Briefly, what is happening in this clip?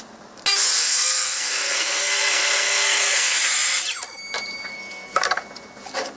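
Scattered light taps and clicks of a pencil and steel ruler being handled against a wooden workpiece while cut lines are marked.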